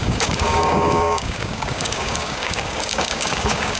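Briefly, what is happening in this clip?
Mountain bike ridden over rocky singletrack: rattling, knocks and clicks of the bike over rocks and roots, with wind and tyre noise on a helmet-mounted camera.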